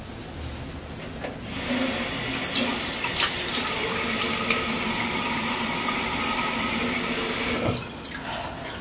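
Bathroom sink tap running into the basin, with splashes as water is scooped up to the face. The water comes on about one and a half seconds in and is shut off abruptly near the end.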